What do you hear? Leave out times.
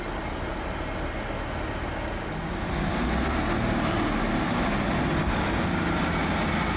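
Class 150 Sprinter diesel multiple unit's underfloor Cummins diesel engines running as the train moves slowly through the station.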